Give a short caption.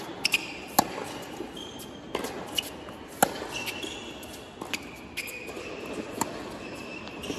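Tennis rally on an indoor hard court.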